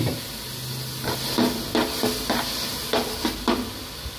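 Chopped tomatoes and onions sizzling in oil in a metal pot while a ladle stirs them. From about one and a half seconds in, the ladle knocks against the pot in a quick run of about seven knocks.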